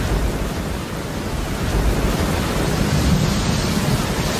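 Steady, loud rushing noise with a low rumble underneath, growing a little louder about one and a half seconds in, like a rain and thunder ambience.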